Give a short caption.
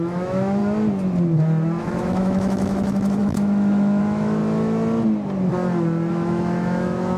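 2001 Honda Prelude's H23A four-cylinder engine and OBX twin-loop exhaust, heard from inside the cabin as the car pulls onto the highway.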